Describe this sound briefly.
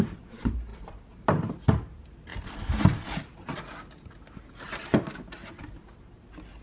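Cardboard shoebox handled by gloved hands as the lid is opened and cardboard inserts are lifted out: rustling and scraping of card, with several sharp taps and knocks.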